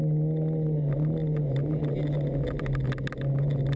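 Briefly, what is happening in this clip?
Rally-prepared Honda Civic's B16B four-cylinder engine, heard from inside the cabin at full stage pace, its revs held high and rising and falling several times.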